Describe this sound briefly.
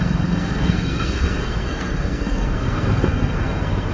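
Roadside traffic.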